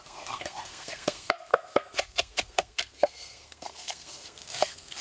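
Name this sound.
knocking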